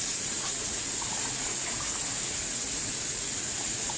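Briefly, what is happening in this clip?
Steady riverside ambience: an even rushing noise like flowing water.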